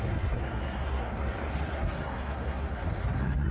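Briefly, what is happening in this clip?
Steady high-pitched drone of insects.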